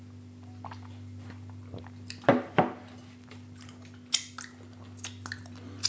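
Mouth sounds of a man drinking water and then licking his fingers after eating pretzel thins: swallows, lip smacks and small wet clicks, with two louder sounds about two seconds in. A steady low hum runs underneath.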